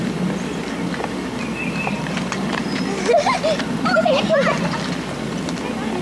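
Distant children's voices outdoors: a few short, high, wordless calls about three to five seconds in, over faint background noise.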